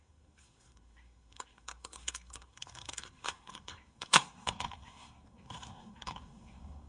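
Hard plastic clicking and rattling as a cassette tape is handled and loaded into a Philips AQ-6588 portable cassette player. One sharp, loud click about halfway through comes as the player's cassette lid snaps shut.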